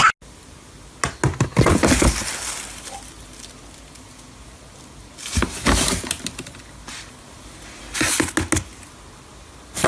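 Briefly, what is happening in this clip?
Hollow plastic knocks and thunks in about five short clusters with quiet between them: a cat climbing into a lidded plastic bin, the lid knocking and clapping against it.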